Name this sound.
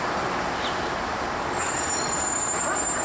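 ambience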